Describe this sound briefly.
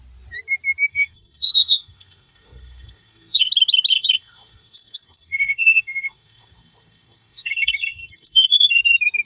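Brown-chested jungle flycatcher singing without pause.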